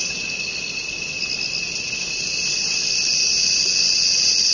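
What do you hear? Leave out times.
Crickets and other insects chirring in a steady chorus.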